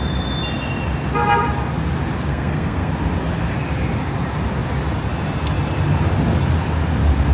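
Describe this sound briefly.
Street traffic on a city avenue: a steady rumble of passing cars and buses.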